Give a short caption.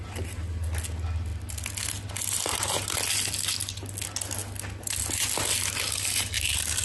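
Hands handling and tearing open cardboard Kinder Surprise boxes, with sharp taps and clicks of card.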